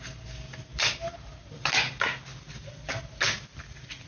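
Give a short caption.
A deck of oracle cards being shuffled by hand, heard as a faint string of about a dozen soft, irregular flicks and taps as cards slide between the hands.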